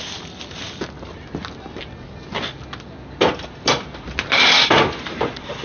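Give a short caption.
Scattered knocks from timber being handled.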